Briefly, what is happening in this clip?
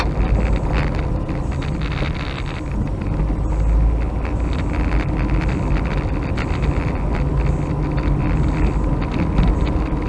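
Car driving on a sealed road, heard from inside the cabin.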